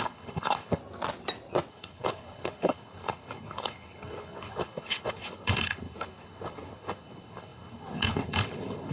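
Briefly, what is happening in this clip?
Close-miked eating sounds: sharp crunchy bites and chewing throughout.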